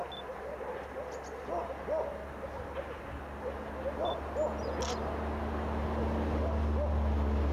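Low rumble of the 2M62U diesel locomotive's two-stroke diesel engines as it approaches, growing louder from about three seconds in. Short rising-and-falling calls repeat over it, most of them in the first half.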